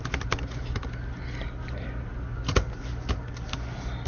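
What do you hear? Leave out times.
Typing on a computer keyboard.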